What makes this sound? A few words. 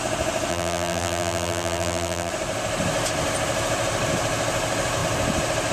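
boom lift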